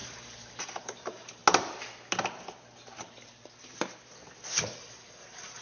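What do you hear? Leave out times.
Irregular clicks, knocks and scrapes of plastic and metal as a screwdriver loosens the hose clamp on a truck's plastic air intake duct and the duct is worked loose by hand.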